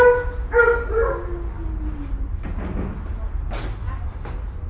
Altenessen - Süd, Essen, Deutschland - essen, albert schweitzer tierheim, dogs
Im Albert Schweitzer Tierheim in der Hunde Abteilung. Die Klänge von Hundegebell als ein Tier vom "Gassi"- Gehen zurück kehrt.
Inside the Albert Schweitzer home for animals in the dog department. The sound of dogs barking as a dog returns from a stroll.
Projekt - Stadtklang//: Hörorte - topographic field recordings and social ambiences
19 April 2014, 13:30